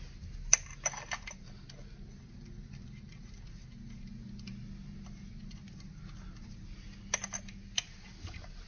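Sharp metallic clicks and taps as the burr carrier plate of a Nuova Simonelli MDXS grinder is set back in place and its screws are dropped into their holes. A cluster of clicks comes about half a second in, and two more near the end, over a faint steady low hum.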